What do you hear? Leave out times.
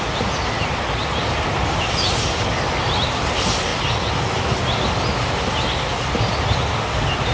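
Narrow-gauge steam train running slowly along the line, a steady rumble, with small birds chirping throughout.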